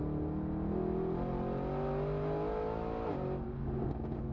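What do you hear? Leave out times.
Mercedes SLS AMG's 6.3-litre V8 driven hard on track, its pitch climbing under acceleration and breaking at each gear change.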